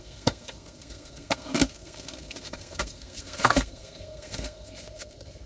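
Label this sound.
insulation batts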